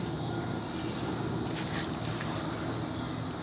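Steady outdoor background noise with a low rumble and a faint high hiss.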